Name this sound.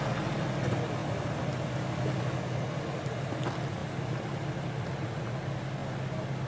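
SUV engine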